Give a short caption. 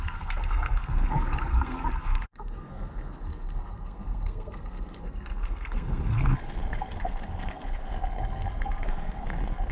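Muffled underwater water noise picked up through a camera housing: a steady gurgling, rushing haze with a low rumble. It changes abruptly a few times at edits.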